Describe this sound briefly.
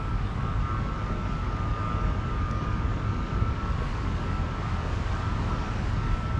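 Wind rumbling on the microphone over a steady outdoor rush of noise, with a faint steady high tone running through it.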